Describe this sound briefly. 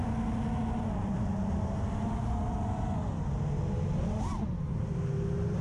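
Four brushless motors (RCX RS2206 2400kv) and propellers of an FPV racing quadcopter whining as heard from its onboard camera, the pitch rising and falling with throttle, over a steady rush of air.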